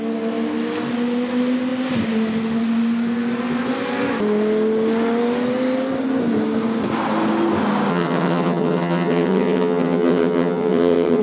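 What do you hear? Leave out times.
Race car engines running hard, among them the KTM X-Bow GT2's Audi 2.5-litre turbocharged five-cylinder. The loud note stays steady, dipping and climbing a little, with several short sharp cracks along the way.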